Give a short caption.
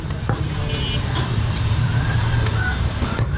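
Butcher's cleaver chopping goat meat on a wooden log block.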